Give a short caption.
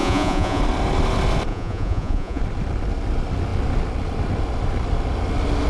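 KTM 1290 Super Adventure S's V-twin engine running at road speed under the rush of riding wind.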